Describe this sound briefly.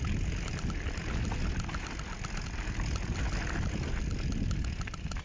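Wind rushing over the microphone and tyres rolling on a dirt trail during a mountain-bike descent: a loud, uneven low rumble with hiss above it.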